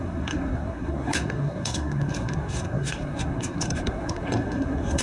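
Phillips screwdriver backing small screws out of an RGB memory heatsink: faint, scattered metallic clicks and scrapes, a sharper click a little under one and a half seconds in and a quick run of clicks at the end, over a faint steady low hum.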